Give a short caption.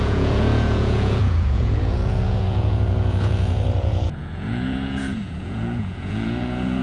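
Polaris Sportsman Highlifter ATV engine running under load while riding, revs rising and falling over and over.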